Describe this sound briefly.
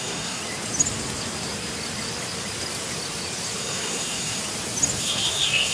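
Meadow ambience: a steady high insect trill with a faint low buzz and a soft background hiss.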